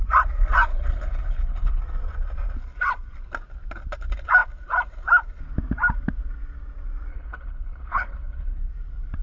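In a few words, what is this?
dog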